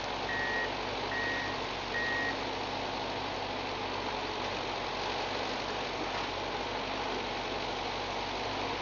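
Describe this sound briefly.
Ponsse forestry machine running steadily, its engine and hydraulics under way.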